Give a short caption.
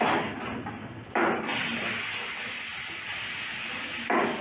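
Chef's knife chopping cauliflower on a plastic cutting board.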